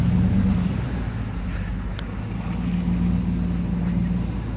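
Truck engine and drivetrain droning steadily while driving along a muddy dirt trail, heard from inside the cab. There is a light click about two seconds in and a sharper knock near the end.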